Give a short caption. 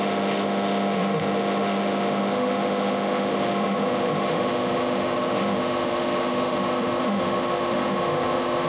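Aquarium pump humming steadily over a constant trickle of moving water, with a few faint ticks.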